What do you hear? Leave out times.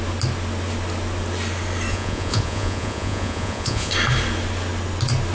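Scattered single clicks from a computer mouse and keyboard, about a dozen at irregular intervals, over a steady low hum.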